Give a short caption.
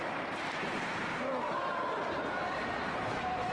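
Rinkside sound of an ice hockey game: untranscribed voices of spectators and players chattering and calling over a steady background, with scattered knocks from sticks, puck and boards.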